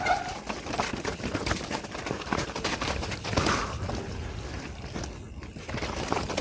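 Mountain bike riding down a rocky, muddy trail: a constant clatter of small knocks and rattles from the tyres, chain and frame over the rocks, heard through a microphone inside a full-face helmet.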